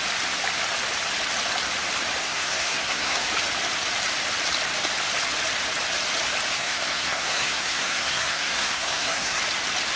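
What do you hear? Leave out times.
Water swirling steadily in a whirlpool vortex, a continuous rushing noise.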